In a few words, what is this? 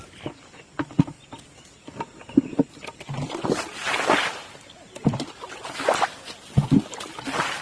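water pouring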